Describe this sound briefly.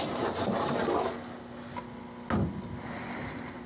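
Handling noise as a 12 V sealed lead-acid battery is lifted out of its slot in a UPS battery cartridge's aluminum tray.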